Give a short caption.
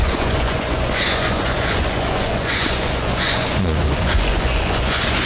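Insects chirping.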